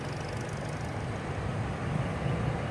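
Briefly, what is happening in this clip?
A line of antique and classic cars rolling slowly past at low speed, engines running steadily.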